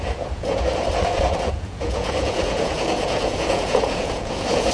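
Hand saw cutting through a wooden gunwale strip in long, steady strokes, with two brief pauses, one just after the start and one around two seconds in.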